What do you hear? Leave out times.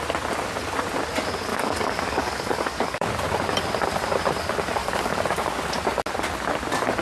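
Steady rain falling on surfaces, with many close drops ticking, and a faint high tone that comes and goes above it.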